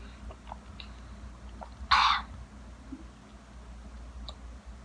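A woman drinking from a glass: faint small mouth clicks as she sips, then one short sharp breath of air about two seconds in.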